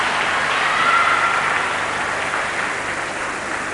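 Audience applauding, a steady even patter of clapping that swells slightly about half a second in.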